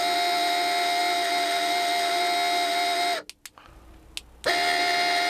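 Camper ceiling exhaust fan motor running with its propeller removed, giving a loud, steady, high whine, the scream-like noise of the fan. It cuts out about three seconds in and starts again just over a second later. The noise comes from the motor itself, which the owner decides must be replaced.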